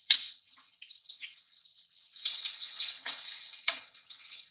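Tomato masala sizzling in a kadhai while a spatula stirs and mashes it. A sharp tap on the pan comes about a third of a second in, and several scraping strokes follow near the end.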